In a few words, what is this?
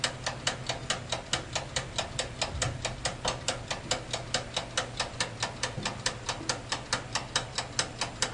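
oven timer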